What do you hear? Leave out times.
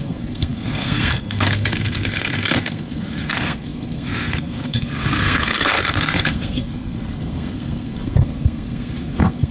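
Kinetic sand being cut and crushed: a run of crisp, grainy crunching strokes with short pauses between them.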